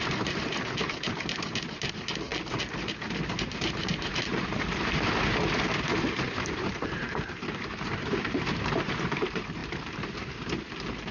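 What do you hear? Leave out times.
Fine clicks, ticks and scratchy rubbing as a small clear plastic reproduction part is worked with a slim tool and pressed into a diecast toy car body to make it fit.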